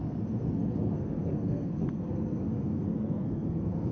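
Cabin noise of an Airbus A320-family jet airliner in flight, heard at a window seat: a steady, even, deep drone of engines and rushing air.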